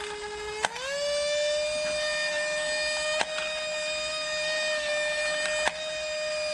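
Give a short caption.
Egg-laying chicken toy overvolted from a bench power supply.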